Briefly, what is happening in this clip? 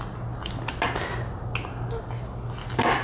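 Screwdriver prying a metal bushing clamp off a sway bar's rubber bushing.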